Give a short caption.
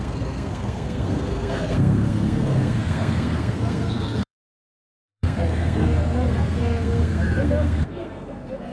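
Car engines running as a line of cars drives slowly past, with people talking over them.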